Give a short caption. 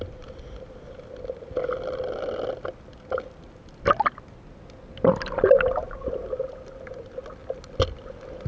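Underwater sound through a camera's waterproof housing.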